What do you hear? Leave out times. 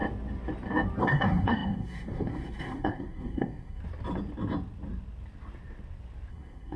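Stamped-steel rear differential cover clinking and knocking against the axle housing as it is worked onto its alignment pins, the taps ringing briefly like metal.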